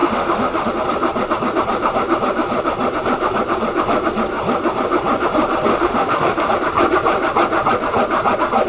Sound effects > Objects / House appliances
Twirling swishes. Simulating a spinning top.